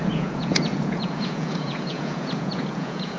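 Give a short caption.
Small birds chirping in quick, short, high chirps over a steady low outdoor background, with a few sharp clicks.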